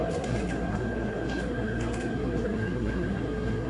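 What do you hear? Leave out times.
Shinano Railway SR1 series electric train slowing to a halt, heard from inside the car.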